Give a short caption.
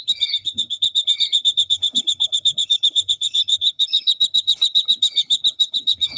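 Two-day-old jungle bush quail chicks calling.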